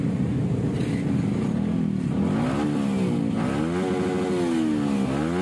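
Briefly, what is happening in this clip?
A Yamaha WR155R's single-cylinder four-stroke engine runs through its hollowed-out (bobok) muffler.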